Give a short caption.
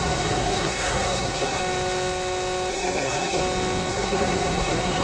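Sky Eye RC plane's electric motor and propeller whining at a steady pitch, heard from the onboard camera.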